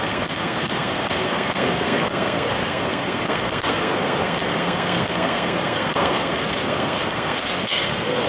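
Small sharp clicks at irregular intervals from an ETA 2824-2 automatic watch movement as its date disc is advanced through several dates with the quick-set, the loudest click about three and a half seconds in and a short cluster near the end.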